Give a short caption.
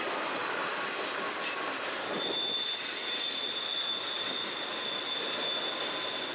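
Intermodal freight train's loaded well cars rolling past, steel wheels clattering on the rail.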